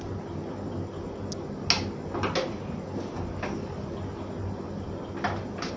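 Irregular sharp clicks and knocks as parts of a 50-year-old hand-fed platen letterpress are handled and set. There are about six, the loudest about one and a half seconds in, a close pair just after it, and two more near the end.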